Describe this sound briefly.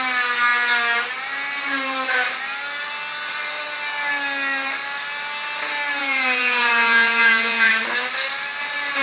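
Small handheld corded power tool running and cutting into wood, its motor pitch sagging each time it bites and climbing back as it eases off, over and over.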